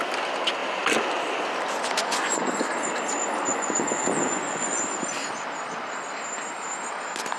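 A car door shuts with a single loud slam about a second in, followed by the steady noise of road traffic outdoors.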